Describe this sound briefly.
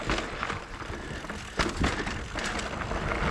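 Mountain bike riding fast down a dirt trail: tyres rolling over rough ground, with repeated knocks and rattles from the bike and heavy wind noise on the microphone.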